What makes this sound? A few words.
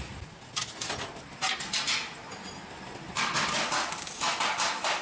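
arc welding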